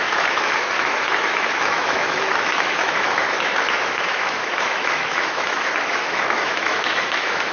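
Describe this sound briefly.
Audience applauding: a long, steady round of clapping from a seated crowd.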